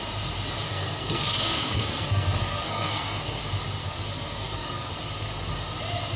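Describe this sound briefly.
Ice hockey in play on an indoor rink: a steady low hum and the scrape of skate blades on ice, broken by about five sharp clacks of sticks and puck.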